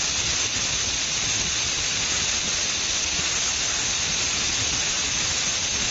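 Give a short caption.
Loud, steady rushing hiss of wind on the microphone of a camera mounted on a moving motorcycle, with no clear engine note coming through.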